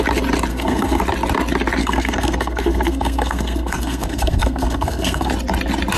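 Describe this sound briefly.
Metal wire whisk beating an egg-and-mayonnaise batter in a plastic bowl: rapid, uneven clicking of the wires against the bowl, with the batter sloshing.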